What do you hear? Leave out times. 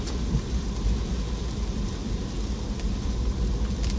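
Car driving in the rain: a steady low rumble of tyres and engine under an even hiss of rain.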